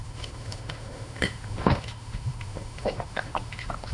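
Soft swallowing and mouth sounds of chocolate milk being drunk from a glass bottle, very close to the microphone: a handful of separate gulps spread about a second apart.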